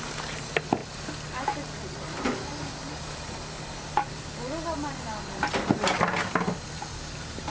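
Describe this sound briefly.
Steaming stockpot of braised pig's feet bubbling with a steady hiss.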